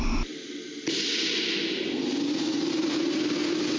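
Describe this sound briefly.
DHX-400 'Nimbus' hybrid rocket motor firing on a test stand.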